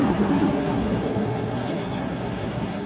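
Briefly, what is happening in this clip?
Baldwin S12 diesel switcher locomotive rolling past and away with a covered hopper car. Its engine and wheels on the rails fade steadily as it recedes.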